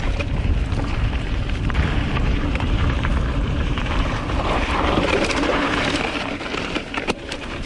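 Merida Big 9 hardtail mountain bike riding a rough, rooty trail: a continuous rumble of wind on the action-camera microphone and the bike's rattle over the ground, with a few sharp knocks near the end.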